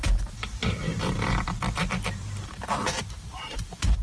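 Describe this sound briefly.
Socket ratchet tightening the armrest pivot bolt on a car seat.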